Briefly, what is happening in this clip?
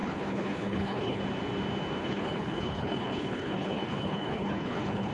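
Steady hum of Hokuriku Shinkansen trains standing at the platform with their onboard auxiliary equipment running: a low drone with a thin, high whine held over it.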